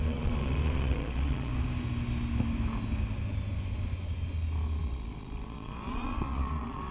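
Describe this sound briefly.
Sport motorcycle engines revving up and down while riding, with several rising and falling sweeps in pitch and at times more than one engine at once.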